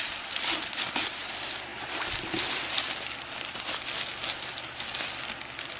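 Clear plastic bag around a pillow crinkling as it is handled, a busy run of crackles that stops near the end.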